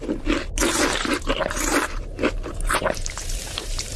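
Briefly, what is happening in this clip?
Fried chicken being bitten and chewed: loud repeated crunching with short breaks between mouthfuls. It ends with a few short, sharp smacks as fingers are licked.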